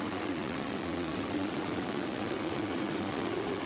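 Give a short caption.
Hand-cranked forge blower whirring steadily, its pitch wavering slightly with the cranking, forcing air into a coal forge to heat rivets.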